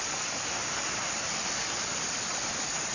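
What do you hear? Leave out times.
Steady, unbroken high-pitched drone of a summer cicada chorus.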